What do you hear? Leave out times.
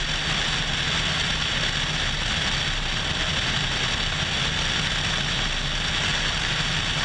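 Cessna 172SP's four-cylinder Lycoming IO-360 engine and propeller running steadily in flight, heard through heavy rushing wind on a camera mounted outside the airframe.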